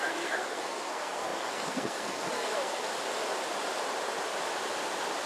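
Steady ocean surf washing on the beach, mixed with wind on the microphone. A brief low bump about two seconds in.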